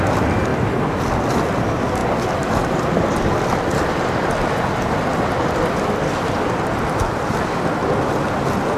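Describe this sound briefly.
Steady urban field recording.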